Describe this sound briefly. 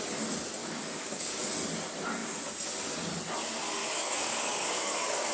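Carpet-cleaning extraction wand spraying and sucking water through carpet: a steady, loud hiss and rush of suction with a high whistle over it, swelling and dipping slightly as the wand is worked back and forth.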